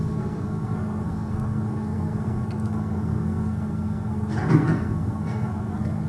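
A boat's engine running steadily, a low droning hum, with a brief louder noise about four and a half seconds in. The hum cuts off suddenly at the end.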